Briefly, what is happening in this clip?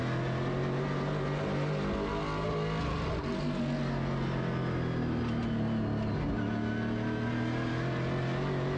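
Pro Late Model race car's V8 engine heard from inside the cockpit, running hard on track.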